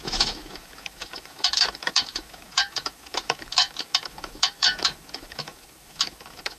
Lithuania, Nolenai, found object: empty beer can
contact microphone on empty beer can..rain is starting
April 2012